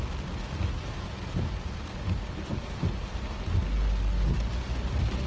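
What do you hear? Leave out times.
Heavy rain falling on a car's roof and windshield, heard from inside the moving car over the car's low rumble, with scattered small drop hits.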